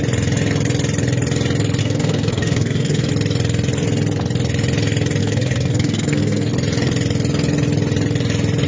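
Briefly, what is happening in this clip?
Boat engine running steadily under way, an even hum at a constant pitch with a steady hiss of water and wind over it.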